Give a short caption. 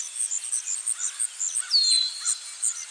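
Countryside ambience.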